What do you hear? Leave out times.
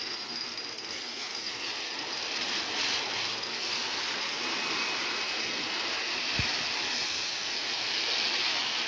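Cars passing on a rain-soaked road, their tyres hissing on the wet pavement.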